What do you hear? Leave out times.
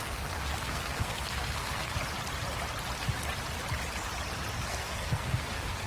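Small shallow brook running over stones: a faint, steady rush and trickle of water.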